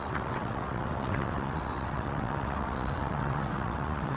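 Crickets chirping in short, repeated high trills over a steady low background noise.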